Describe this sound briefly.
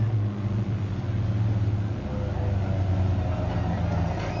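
Several production sedan race cars' engines running around a dirt speedway track, a steady overlapping engine drone without sharp revving.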